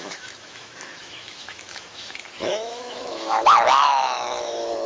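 Tortoiseshell cat yowling: after a quieter start, one long drawn-out call begins about two and a half seconds in, jumps up in pitch briefly, then slowly falls.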